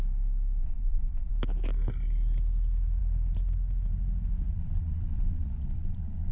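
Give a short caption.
Steady low rumble of a moving Mitsubishi Pajero, heard from inside the vehicle.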